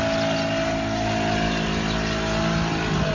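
Motorboat engine running steadily, its pitch dipping briefly near the end and then rising again.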